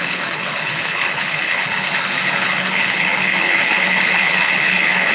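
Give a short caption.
OO gauge model trains running: small electric locomotive motors whirring and wheels running on the track, with an occasional light click.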